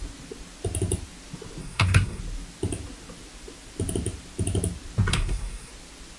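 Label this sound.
computer mouse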